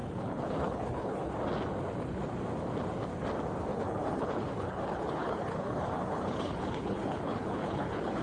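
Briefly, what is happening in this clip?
Steady engine and road noise of a vehicle driving along at an even pace, with a low engine hum under a continuous rush of tyre and wind noise.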